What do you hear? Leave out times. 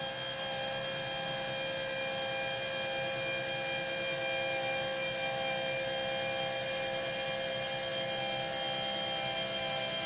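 Two 12-volt DC motors of a motorized workbench lift running together, a steady whine of several constant pitches, as they raise the table surface toward full height.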